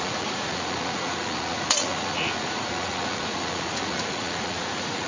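Steady hum and rush of running fan machinery, with one sharp metal click about one and a half seconds in and two faint ticks about two seconds later as a hex key works on the metal hub of a condenser fan blade.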